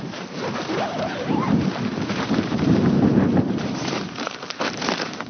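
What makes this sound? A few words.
wind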